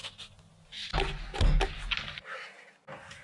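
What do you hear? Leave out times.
Metal baking tray being handled.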